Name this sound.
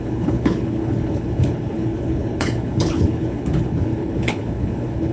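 fork and bowl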